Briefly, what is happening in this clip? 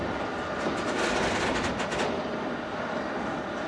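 Container freight train hauled by two Crossrail electric locomotives rolling past, its wheels squealing in several steady high tones over the clatter of the wagons.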